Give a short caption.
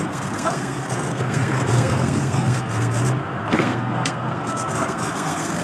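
Hand-held glass cutter scoring a circle in a sheet of clock glass: a dry, steady scratching as the cutter runs round, over a steady low hum.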